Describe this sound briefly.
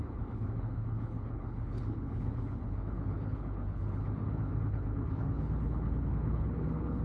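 Mercedes-Benz Actros truck's diesel engine heard from inside the cab while driving, a steady low drone.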